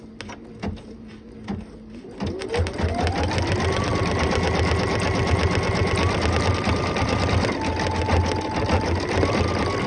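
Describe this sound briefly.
Computerized embroidery machine stitching. After a few clicks.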